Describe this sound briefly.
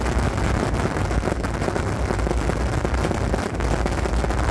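Beehive rockets and fireworks going off in a dense, unbroken crackle of pops, with no break for the whole stretch.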